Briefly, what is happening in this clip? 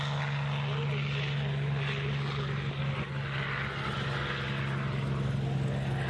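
Piston engines of WWII propeller aircraft running on the runway, a P-51 Mustang's among them.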